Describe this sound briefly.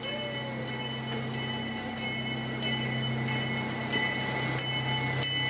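Miniature zoo train arriving at the station.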